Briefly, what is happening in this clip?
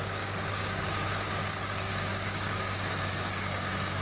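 Super 75 sugar cane harvester's engine running steadily with a constant hum while the machine cuts and feeds standing cane stalks, a steady hiss of machinery and crop sitting over the engine note.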